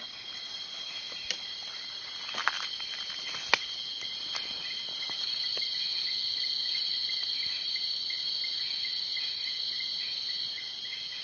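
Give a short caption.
Night insects chirring steadily at several high pitches, one of them a fast pulsing trill.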